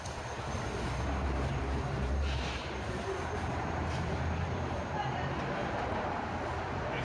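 Steady low rumble and hum from a nearby machine or traffic, with indistinct voices in the background and a few brief knocks.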